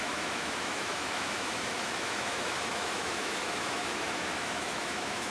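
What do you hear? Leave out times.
Conveyor car wash tunnel in operation: a steady rush of water spray from the tunnel's nozzles and equipment.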